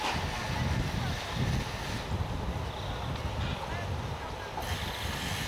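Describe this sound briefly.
Outdoor ambience dominated by wind buffeting the microphone, an irregular gusty low rumble.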